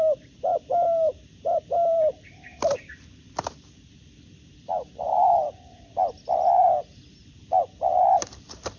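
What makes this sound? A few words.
dove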